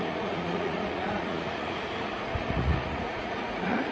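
A steady, even whooshing noise with a faint low hum underneath.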